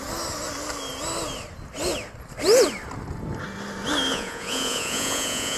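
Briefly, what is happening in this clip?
Electric ducted fan of a Freewing F-104 model jet whining at low power while taxiing, its pitch stepping and gliding up and down with the throttle.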